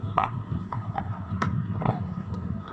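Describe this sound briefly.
Maltese puppy gnawing and nudging a plastic plate over stones: irregular clicks and knocks of teeth and plastic against rock.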